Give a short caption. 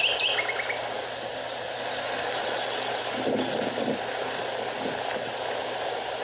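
Outdoor nature ambience: a steady rushing hiss with birds calling over it. A thin held whistle sounds early on.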